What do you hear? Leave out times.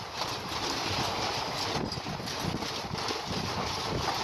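Passenger train passing close by: a diesel locomotive and its coaches rushing past with a rapid, irregular clatter of wheels on the rails.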